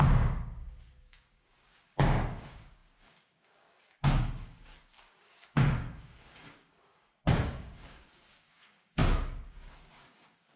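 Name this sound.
concrete bags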